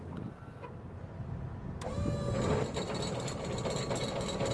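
A box-truck liftgate's power unit starts about two seconds in and runs with a steady motor whine and rattle. Before that there is only a quieter low hum.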